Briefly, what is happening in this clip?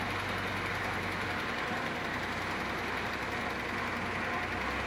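Root-vegetable conveyor and grading line running with a steady mechanical din and low hum as roots drop off a belt into a wooden pallox bin.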